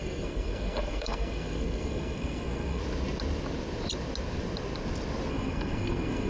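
City street traffic: a steady low rumble of cars, with a few short clicks and knocks and a louder low rumble near the end.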